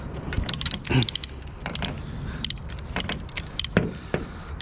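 Steel strapping band rattling and clinking as it is handled and threaded by hand, a scatter of sharp metallic clicks.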